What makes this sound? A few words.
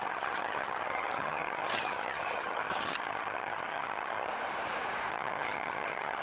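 cricket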